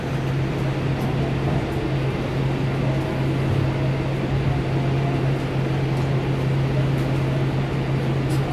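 Interior noise of a Kinkisharyo P3010 light rail car: a steady low hum over an even rumbling noise.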